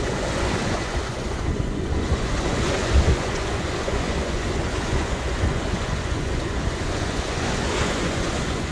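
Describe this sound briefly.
Small waves breaking and washing up on a sandy shore, swelling now and then, with wind rumbling on the microphone.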